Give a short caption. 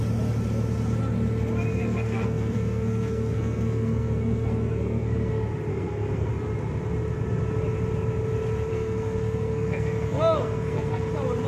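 Fire truck's engine running steadily to drive its water pump while a hose jet sprays water.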